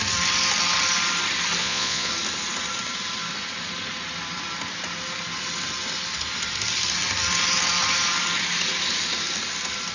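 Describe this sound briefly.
Bachmann HO scale model train running laps around an oval of track: the steady running noise of its motor and wheels on the rails.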